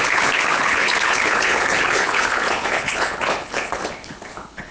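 Audience applauding, dense at first, then thinning to a few scattered claps and dying away near the end.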